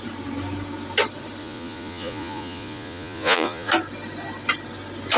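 A few short, sharp knocks and clacks of rubble against a backhoe loader's steel bucket as it digs into broken brick and dried mud. They come at uneven intervals, with a loud pair midway and another pair near the end, over a faint low engine hum.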